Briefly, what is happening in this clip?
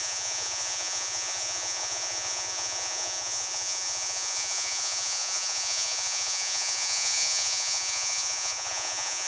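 A sawmill's vertical band saw running steadily while timber is fed through its blade and ripped into planks. The sound is loud and even throughout.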